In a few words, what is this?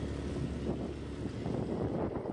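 motorcycle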